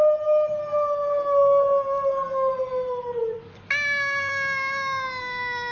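Cat yowling: two long, drawn-out calls, each slowly falling in pitch. The second starts about three and a half seconds in and fades away.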